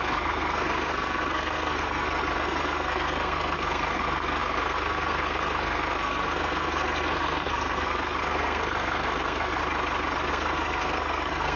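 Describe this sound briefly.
Tractor engine running steadily at one even speed throughout.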